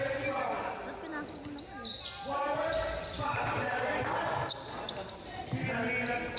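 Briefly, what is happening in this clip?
Basketball game: a ball bouncing on a concrete court, with players' and spectators' voices calling out almost without a break.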